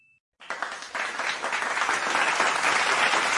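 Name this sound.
applause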